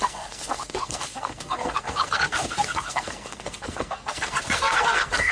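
A chicken squawking and clucking in short agitated bursts as it is chased and caught, loudest near the end, over a crackling rustle of dry leaves being trampled.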